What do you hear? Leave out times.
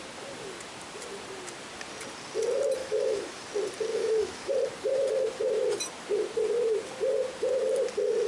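Short, low bird calls.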